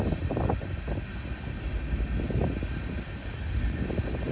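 Freight train of covered hopper cars rolling past: a steady low rumble of wheels on rail with uneven knocks and surges.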